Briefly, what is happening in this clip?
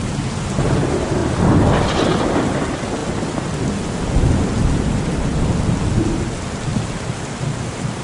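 Steady rain with low rolling thunder.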